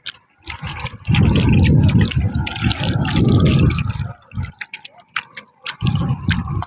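Shallow river water splashing and dripping as a hand and a fishing net are worked through it: a busy spell of sloshing with small drips from about one and a half seconds in, and a shorter one near the end.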